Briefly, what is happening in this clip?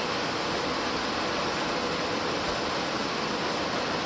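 Airbus A319 airliner on approach to land: a steady rushing noise of jet engines and airflow, unchanging throughout, with a faint steady hum.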